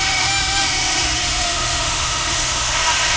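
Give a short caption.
Electric RC helicopter's motor and rotor whining steadily.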